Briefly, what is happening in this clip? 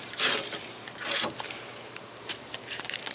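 Blue painter's tape being peeled off a car's bumper and grille by hand, in several short ripping pulls. The tape comes off less easily than hoped.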